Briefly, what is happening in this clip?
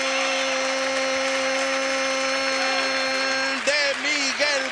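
A male football commentator's goal call.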